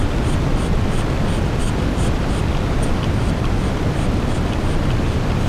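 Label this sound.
plastic rustling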